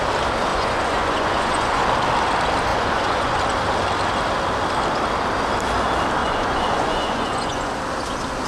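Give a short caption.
Steady rushing of strong wind and road traffic heard from a moving bicycle.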